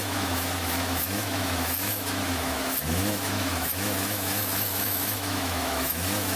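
Toyota 1SZ-FE 1.0-litre four-cylinder engine idling unevenly, its note sagging and then picking back up about every three seconds. It is missing, which is put down to a sensor connector on the air filter box left unplugged, and the idle is set a little low.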